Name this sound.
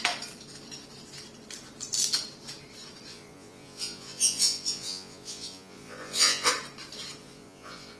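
film spool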